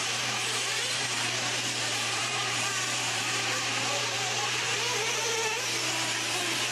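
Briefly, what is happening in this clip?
Several 1/8-scale nitro truggies' small two-stroke glow engines buzzing high and revving up and down as they race, over a steady low hum.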